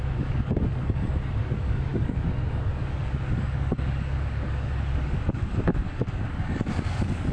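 Cabin noise inside a moving minibus: a steady low engine and road rumble with light knocks and rattles. The rumble eases about five and a half seconds in.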